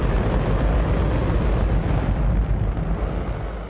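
Rocket engine test firing: a loud, steady roar with a heavy deep rumble, easing slightly before it cuts off sharply near the end.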